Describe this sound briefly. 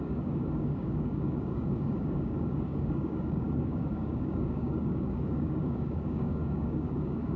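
Steady cabin noise of a Boeing 737 jet airliner heard from inside the cabin: a constant, deep engine and air rush that holds at one level throughout.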